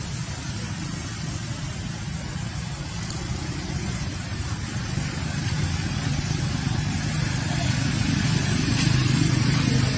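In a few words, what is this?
vehicle engine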